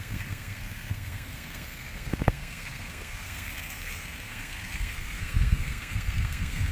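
Baby monkeys feeding from a plastic plate on grass: scattered small clicks and rustles, with a quick cluster of clicks about two and a half seconds in, over a steady outdoor hiss. Low rumbling comes in over the last few seconds.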